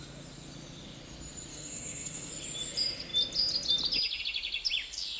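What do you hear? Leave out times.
Birds chirping and singing in short repeated phrases.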